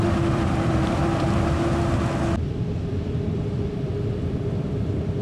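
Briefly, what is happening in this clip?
Claas Jaguar 990 forage harvester running under load while chopping maize, a steady machine noise with a high whine running through it, and tractors alongside.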